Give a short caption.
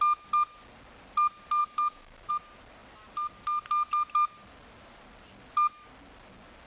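Key beeps from a JinPeng A1308 mobile phone's keypad as its buttons are pressed: about fourteen short beeps, all at the same pitch, irregularly spaced and some in quick runs.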